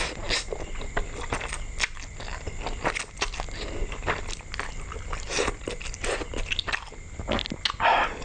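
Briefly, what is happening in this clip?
Close-miked eating of river lobster and spicy noodles.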